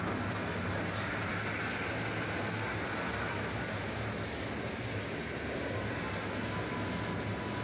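Custom spa experience shower running its rain effect: a steady rain-like hiss with a low hum underneath.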